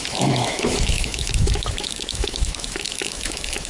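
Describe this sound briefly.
Water dripping and splashing, with many small irregular clicks and crackles over a low rumble.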